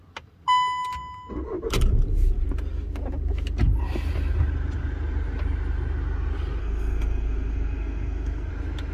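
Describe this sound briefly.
Skoda Superb 2.0 TDI diesel engine idling.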